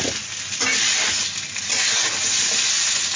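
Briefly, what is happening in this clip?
Potato wedges frying in hot oil in a kadhai, sizzling, with a steel spatula scraping and knocking against the pan as they are turned and lifted out.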